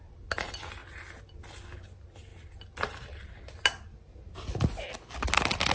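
A spoon stirring dry almond flour and chocolate chips in a ceramic bowl: faint scraping with light clinks against the bowl, one sharper clink a little past the middle, and a denser stretch of scraping and rustling near the end.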